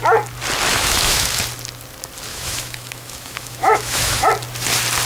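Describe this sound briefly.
Repeated heavy breaths with a few short, pitched whimpers, over a steady low hum.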